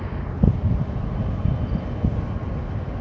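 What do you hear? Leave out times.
Steady low rumble of the container ship YM Hawk passing close by as it sails out of harbour, mixed with wind on the microphone.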